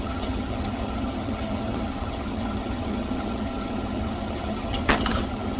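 Light metallic clicks as the restuffed insides of a can-type electrolytic capacitor are pressed down into its aluminium can: a few faint ones in the first two seconds and a sharper one about five seconds in. A steady low hum runs underneath.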